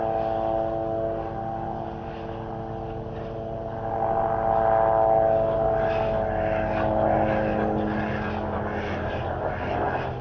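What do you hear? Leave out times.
A passing engine drone with a steady pitch.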